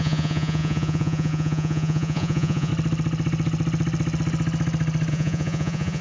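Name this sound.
motorcycle engine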